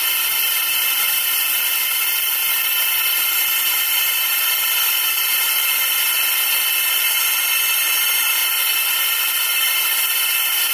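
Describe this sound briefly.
Laser engraving machine running while it engraves a metal plate: a steady whir and hiss with several steady high-pitched tones.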